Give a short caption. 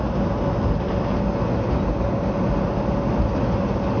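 Steady jet airliner cabin noise while taxiing: the engines running at low power, a constant whine over an even background of noise.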